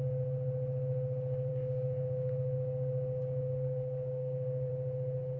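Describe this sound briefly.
CNC milling machine's Z-axis drive whining on one steady tone over a low hum as the spindle head slowly lowers the tool toward the tool-height setter in an automatic touch-off probing cycle.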